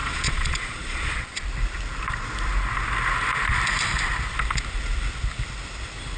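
Snowboard sliding and scraping over hard, wind-packed snow, with wind rumbling on the camera microphone and scattered sharp clicks.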